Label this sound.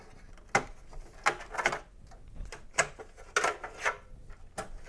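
computer cables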